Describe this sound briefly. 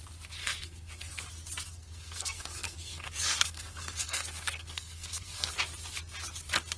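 Paper pages of a handmade junk journal being turned and handled: irregular rustles and crisp flicks of paper, with a few sharper ones. A steady low hum runs underneath.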